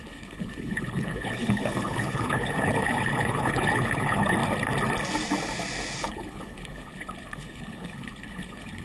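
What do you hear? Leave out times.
Scuba diver's regulator breathing underwater.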